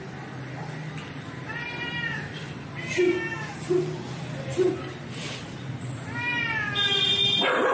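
A cat meowing a few times in drawn-out calls, with puppies barking near the end, louder than the meows.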